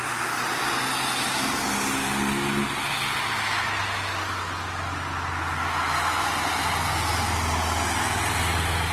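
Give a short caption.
Sports cars driving hard past on a race track one after another, engines revving up and down through the gears.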